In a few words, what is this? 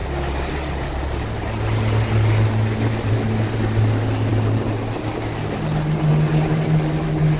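surf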